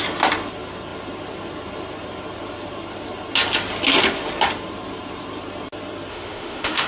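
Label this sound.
typing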